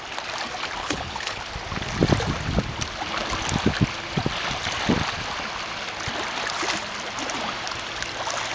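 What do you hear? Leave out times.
Wind over open lake water with small waves lapping.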